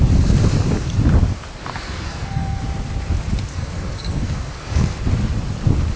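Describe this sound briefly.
Wind buffeting the microphone in uneven gusts.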